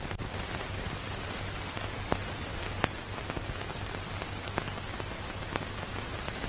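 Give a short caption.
Steady hiss with a low hum and scattered sharp pops and crackles.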